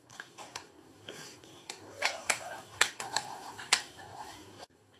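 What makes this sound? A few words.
spoon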